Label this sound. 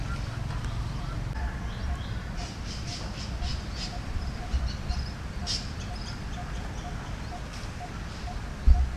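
forest ambience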